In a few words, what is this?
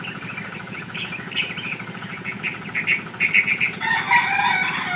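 rooster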